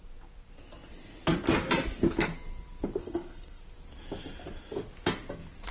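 Silver-plated metal box being handled, its hinged lid opened. There is a cluster of knocks and clanks about a second in, a few lighter taps, and one sharp metallic click near the end.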